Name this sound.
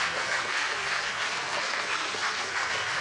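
applause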